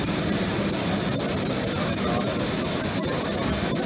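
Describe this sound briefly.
Steady hiss and low hum of running packaging machinery in a busy exhibition hall, with indistinct background voices and a few faint clicks.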